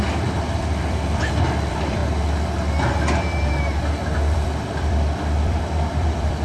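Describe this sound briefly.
Diesel engines of Caterpillar crawler excavators running, a steady low rumble, with scattered short knocks and clanks.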